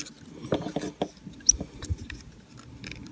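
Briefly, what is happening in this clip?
Plastic parts of a Generation Toy Mixer transforming robot figure clicking and rubbing as hands work its hinges and tabs: a string of small, irregular clicks and scrapes.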